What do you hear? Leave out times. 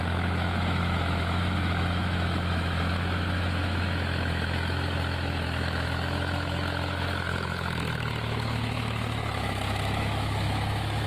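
Tractor diesel engine running steadily under load while driving a rotary tiller, its pitch dipping and recovering a couple of times.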